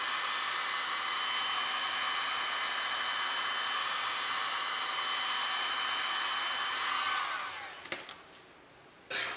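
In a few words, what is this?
heat gun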